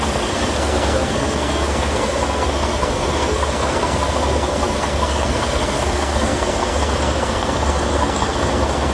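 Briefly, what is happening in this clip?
Idling diesel semi-truck engine: a steady, low drone with an even throb.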